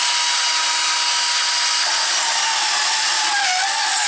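Milwaukee battery-powered mini band saw starting up and cutting through 1/2-inch EMT steel conduit. The motor gives a steady whine, and about two seconds in the blade bites into the tube and the whine sags and wavers under the load.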